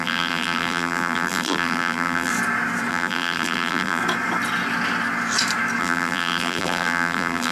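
SoundTraxx Tsunami steam sound decoder in an N scale Union Pacific FEF 4-8-4 model, playing a standing steam locomotive through its small speaker. A steady hiss lies over a low hum, a brief higher hiss comes back about every three seconds, and two sharp clicks fall about four seconds apart.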